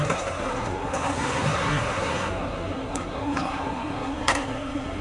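Shipboard winch machinery running with a steady hum while the rock dredge is hauled up. A single sharp clank comes about four seconds in.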